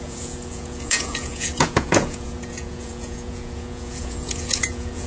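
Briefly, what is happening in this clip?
Metal parts of a Carter WA-1 carburetor being handled on a workbench during disassembly: irregular clinks and knocks of metal on metal and on the bench.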